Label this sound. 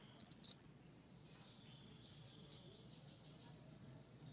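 minivet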